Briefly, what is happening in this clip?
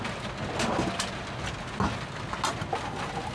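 Food prep at a kitchen counter: scattered knocks of a knife and utensils on a cutting board and worktop.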